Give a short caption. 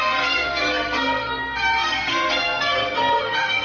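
A ring of six church bells, a mixture of Rudhall and Mears bells, rung in call changes and heard from outside the tower. Each bell strikes in turn in a steady, even rhythm, and the ringing of one stroke runs into the next.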